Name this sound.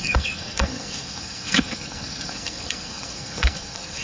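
digging tool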